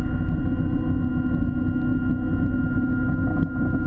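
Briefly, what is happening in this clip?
Electric motor of a diver propulsion vehicle (underwater scooter) running steadily underwater: a constant low hum with a higher whine over it.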